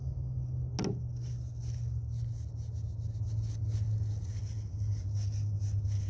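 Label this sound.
paintbrush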